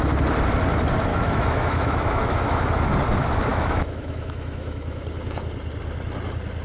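Motorcycle engine and road noise while riding in city traffic, dropping suddenly about four seconds in to a quieter, steady low rumble.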